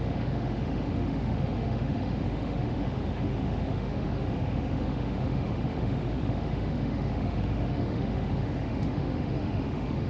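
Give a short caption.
Steady low rumble and hiss inside a car's cabin as the car stands still in traffic with its engine idling, picked up by a phone microphone.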